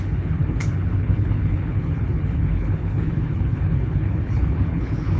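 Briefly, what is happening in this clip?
A steady low rumble.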